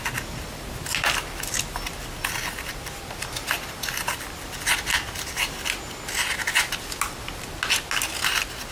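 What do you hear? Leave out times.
Pressed eyeshadow scraped out of a plastic toy makeup palette with a small tool.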